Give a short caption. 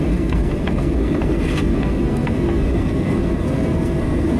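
Steady low rumble inside a Boeing 737-700 cabin as the airliner rolls out and slows on the runway after touchdown.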